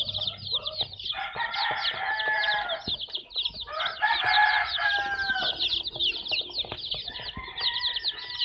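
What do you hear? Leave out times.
A crowd of young chicks peeping continuously, a dense chorus of high, rapid peeps, with a few lower, louder calls standing out now and then and scattered light taps and scratches.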